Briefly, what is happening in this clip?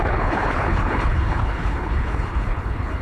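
Street sound from a moving bicycle.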